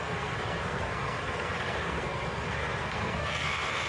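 Steady distant city road traffic, heard as a low rumble and hiss, with a higher hiss growing louder about three and a half seconds in.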